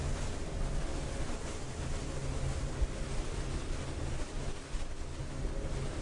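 Wind buffeting the microphone and water rushing along the hull of a boat under way, over a steady low engine hum.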